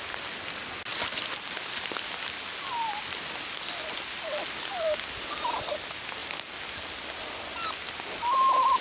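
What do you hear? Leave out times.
Steady rain falling on forest leaves: an even hiss dotted with the clicks of drops.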